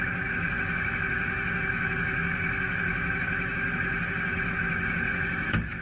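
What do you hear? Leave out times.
Kart cross's 600 cc motorcycle engine heard from the cockpit while stationary: revved in several quick blips.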